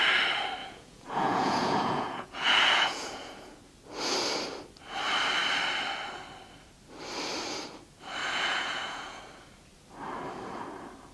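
A woman's loud, deliberate yoga breathing while she holds a pose: slow, audible inhales and exhales in turn, each lasting one to two seconds, with brief pauses between them.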